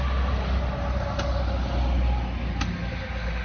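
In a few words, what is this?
fireworks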